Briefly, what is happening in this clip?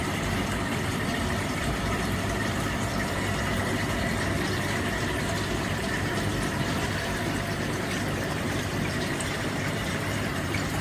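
Reef aquarium coral frag system running: a steady rush and trickle of circulating water with a low, even pump hum.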